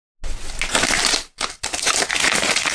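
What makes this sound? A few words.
plastic bag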